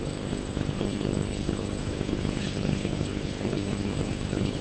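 Steady electrical hum with a faint hiss under it, unchanging throughout: the background tone of the hall's sound system in a pause between spoken lines.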